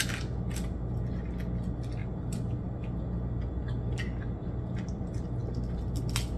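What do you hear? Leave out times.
Scattered sharp clicks and small crackles of snow crab shell and meat being picked apart by hand, with occasional chewing sounds, over a low steady hum.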